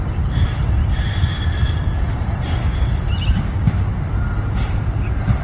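D1-class Siemens Combino tram running past on its track, a steady low rumble with short high chirps over it.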